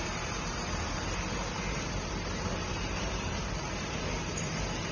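Heavy box truck's diesel engine running steadily as the truck moves slowly at close range, a low even rumble.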